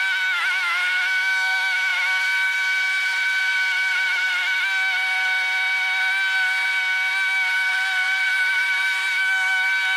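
Walk-behind lawn mower running at a steady whine while being pushed across grass, its pitch dipping briefly about half a second in before settling.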